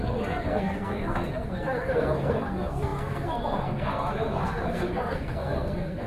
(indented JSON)
{
  "title": "Gongguan, Taipei - In the restaurant",
  "date": "2013-05-08 14:32:00",
  "description": "In the restaurant, Sony PCM D50 + Soundman OKM II",
  "latitude": "25.02",
  "longitude": "121.53",
  "altitude": "21",
  "timezone": "Asia/Taipei"
}